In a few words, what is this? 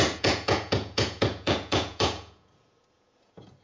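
hammer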